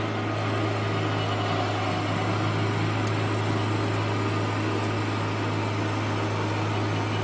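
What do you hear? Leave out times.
Stump grinder's engine running steadily.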